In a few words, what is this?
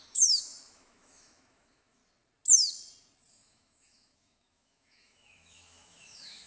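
white-eye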